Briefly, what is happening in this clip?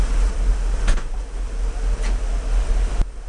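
Steady low rumble of wind buffeting the microphone on a ship's open deck, under a faint steady hum.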